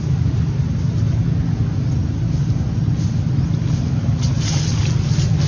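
A steady low rumble, with a few short crisp crackles about four seconds in, like dry leaves being stirred.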